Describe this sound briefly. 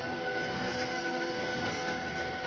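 Boeing 737-900ER's CFM56-7B jet engines at taxi power heard from the cabin over the wing: a steady whine of several held tones over an even rushing hum.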